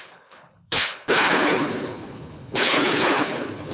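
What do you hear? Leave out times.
Claw hammer striking a galvanized iron sheet folded over a wooden beam.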